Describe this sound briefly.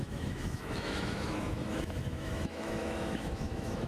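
Motorcycle engine running under way, heard through a helmet-mounted camera microphone with wind rush.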